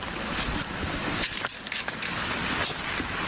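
Shallow stream running over stones, with a broom swishing and splashing through the water several times as fallen leaves are swept out of the channel.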